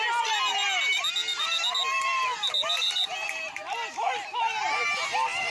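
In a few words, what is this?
crowd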